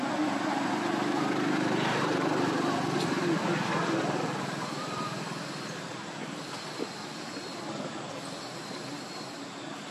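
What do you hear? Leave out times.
Outdoor background noise.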